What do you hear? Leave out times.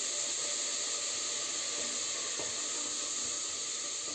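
Boiled bone-in meat sizzling in hot olive and sunflower oil in a pot.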